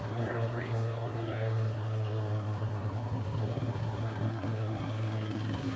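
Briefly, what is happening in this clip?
Gator utility vehicle engine running while driving along a dirt trail, with knocks and rattles over bumps.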